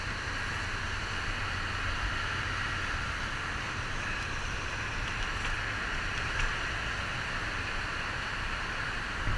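Steady rushing noise of riding a bicycle: wind buffeting the helmet-mounted camera's microphone, under a hiss of traffic on the busy road alongside.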